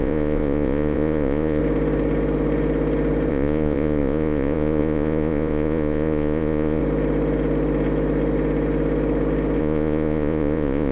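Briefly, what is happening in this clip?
Kubota B2601 compact tractor's three-cylinder diesel engine idling steadily.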